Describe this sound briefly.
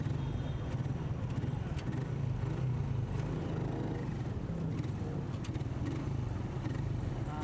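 Rusi motorcycle engine of a tricycle running steadily while riding slowly in city traffic, heard from the sidecar, with street noise around it.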